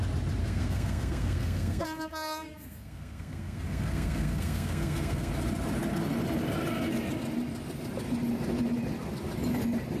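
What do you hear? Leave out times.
Passenger train running past close by: a steady loud rumble of the coaches with a repeated clatter of wheels over the rail joints.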